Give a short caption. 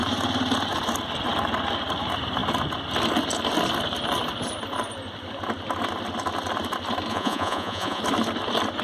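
A Honda Livo 110 cc motorcycle with a single-cylinder four-stroke engine, running while rolling downhill over a rough dirt track, its body and parts rattling and clattering constantly over the bumps.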